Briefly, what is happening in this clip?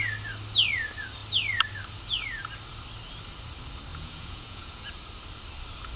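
Male northern cardinal singing: several phrases of clear, repeated down-slurred whistles, each phrase a run of quick falling notes.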